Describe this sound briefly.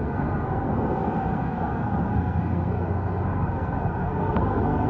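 Cars, a pickup and SUVs driving past on a road, a steady hiss of tyres and engines.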